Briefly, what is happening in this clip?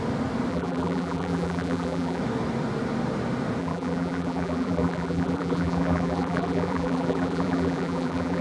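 Shipboard machinery of the research vessel R/V Knorr running: a steady droning hum over an even noise.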